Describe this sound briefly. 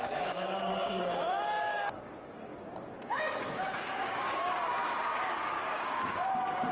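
Indistinct crowd chatter and voices echoing in a large arena hall, with no clear words.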